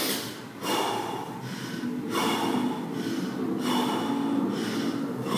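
Heavy, forceful breathing of a man snatching a 28 kg kettlebell: a hard breath every second and a half or so, winded late in a six-minute set.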